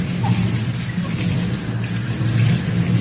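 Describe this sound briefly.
Kitchen faucet running in a steady stream.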